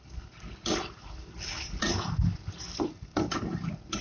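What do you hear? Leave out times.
Flat metal spatula scraping and knocking against a kadai while chunks of green banana and potato are stirred through a wet gravy: a dozen or so irregular scrapes, with a few dull thuds along the way.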